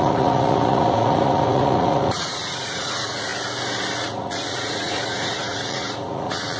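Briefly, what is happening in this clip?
Air compressor running steadily with a rhythmic pumping throb.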